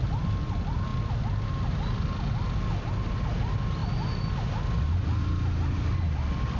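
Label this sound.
siren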